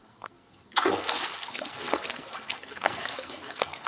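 Lake water splashing and sloshing as a person wades and steps up onto a floating log raft. It starts suddenly about a second in, with irregular splashes after that.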